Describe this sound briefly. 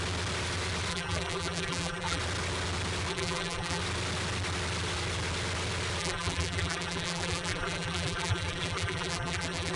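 Bristol Hercules 14-cylinder sleeve-valve radial aero engine running at a steady speed with its propeller turning, a loud, even engine sound over a deep, unchanging hum.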